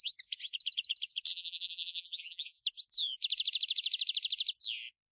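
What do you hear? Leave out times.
European goldfinch singing: twittering phrases broken by long, rapid buzzing trills.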